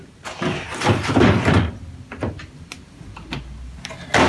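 Plastic scraping and knocking from handling in the condenser compartment at the base of a condenser tumble dryer, a few light clicks, then a sharp snap about four seconds in as the plastic plinth flap over the condenser compartment is shut.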